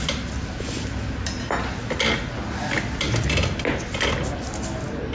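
Scattered small, sharp metallic clicks from handling steel pedicure instruments, the loudest about three and a half seconds in.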